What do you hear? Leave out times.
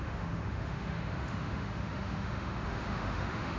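Jet engines of a Boeing 737-800 (CFM56-7B turbofans), a broad rumble growing steadily louder as the airliner approaches overhead.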